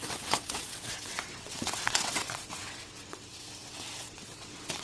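Gift wrapping paper crinkling and rustling as a dog noses into a wrapped present and pulls at the paper, in irregular crackly bursts, busiest about half a second in and around two seconds in, then quieter.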